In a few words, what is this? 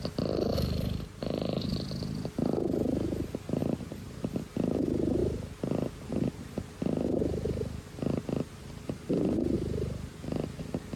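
cat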